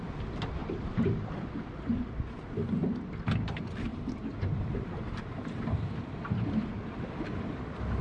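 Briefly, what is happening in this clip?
Wind on the microphone and water slapping against a fishing boat's hull, with uneven low thumps and a few sharp clicks and knocks.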